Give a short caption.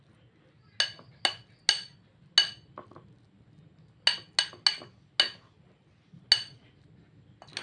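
A metal spoon knocking against a ceramic bowl while minced meat is mixed.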